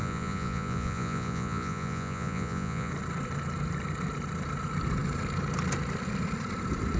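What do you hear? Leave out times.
A boat's motor running steadily at low revs, a constant low drone with a steady whine over it.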